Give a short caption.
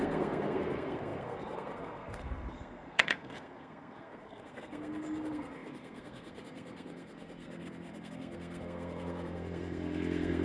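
Passing motor traffic.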